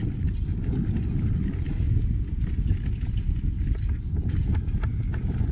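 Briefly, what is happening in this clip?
Mountain bike riding fast down a loose dirt and gravel trail: a steady rumble of wind buffeting the camera microphone, with knobby tyres crunching over the dirt and scattered clicks and rattles from stones and the bike.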